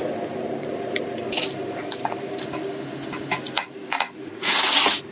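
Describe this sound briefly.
Cooking sounds at an electric nonstick griddle: a metal spatula tapping and clicking against the pan.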